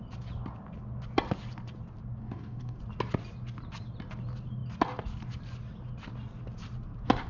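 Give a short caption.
Tennis balls struck by rackets during a rally.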